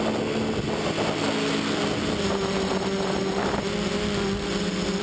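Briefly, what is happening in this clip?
Quadcopter's electric motors and propellers running with a steady whine, heard from a camera mounted on the frame.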